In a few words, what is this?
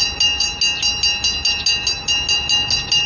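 bell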